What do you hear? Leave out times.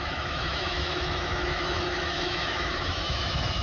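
Airbus A330neo's Rolls-Royce Trent 7000 turbofans running at low taxi power as the airliner rolls along the taxiway: a steady jet rumble and hiss with a faint steady tone.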